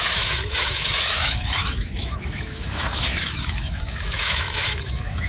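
Thin plastic bag crinkling in a few short bursts as a hand rummages inside it, over a steady low rumble.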